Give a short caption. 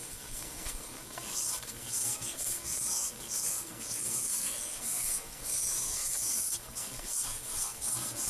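Blue pencil sketching on drawing paper.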